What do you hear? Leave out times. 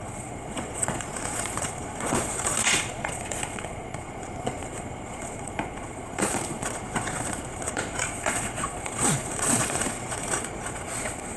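Hands handling a cardboard box and a plastic blister pack: scattered light taps and clicks.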